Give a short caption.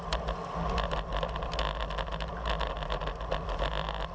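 Steady rush of wind and tyre noise picked up by an action camera on a road bike riding at race speed in a pack, with a heavy low rumble of wind buffeting the microphone.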